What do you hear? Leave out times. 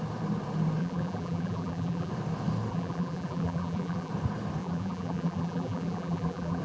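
Steady low background hum that holds even throughout.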